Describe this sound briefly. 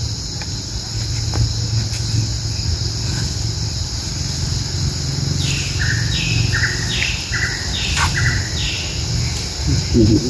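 Steady high-pitched drone of insects such as cicadas or crickets.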